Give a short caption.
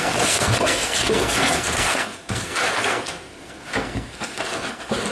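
Packaging being handled: a moulded polystyrene foam insert rubbing and scraping against a cardboard box as it is worked loose and lifted out, with scattered knocks and thuds.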